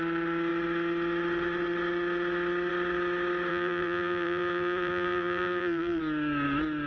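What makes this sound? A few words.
motorcycle engine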